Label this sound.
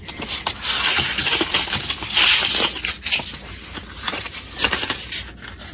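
sandpaper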